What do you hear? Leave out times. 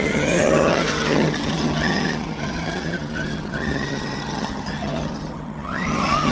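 Traxxas X-Maxx 8S RC monster truck being driven hard: its brushless electric motor whines, rising and falling in pitch as it speeds up and slows again and again, over a rush of tyre and drivetrain noise.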